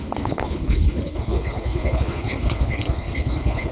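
Outdoor ambience: a steady low rumble of wind on the microphone, with a few short sharp calls near the start and, from about halfway through, a short high chirp repeating about three times a second.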